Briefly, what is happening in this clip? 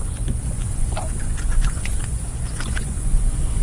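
A hooked fish splashing at the surface beside a boat, with water slapping the hull over a steady low rumble.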